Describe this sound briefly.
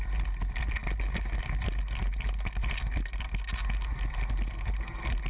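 Heavy wind buffeting and ride rattle on a moving helmet- or bike-mounted action camera sealed in its housing, descending a dirt trail.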